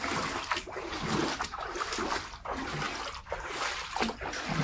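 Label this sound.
wading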